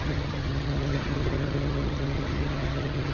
Changhe Park, North Dist., Hsinchu City - wind and Leaves
in the Park, wind and Leaves, Dog, Binaural recordings, Sony PCM D100+ Soundman OKM II